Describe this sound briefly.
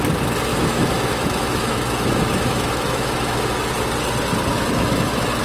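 Claas Tucano 320 combine harvester's engine running.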